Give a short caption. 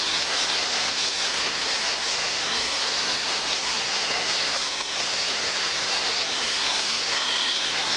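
Heavy rain pouring steadily onto trees and foliage: a dense, even hiss that does not let up.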